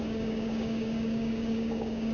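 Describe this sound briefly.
Forage harvester and tractor working side by side while chopping maize.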